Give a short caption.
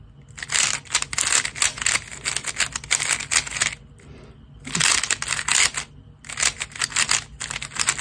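Moyu WRM V10 magnetic 3x3 speed cube being turned fast by hand, its layers clicking and clacking in flurries of turns with short pauses between them. The cube is new, at its factory setup and not yet lubricated, and the cuber finds it fast and maybe a little loose.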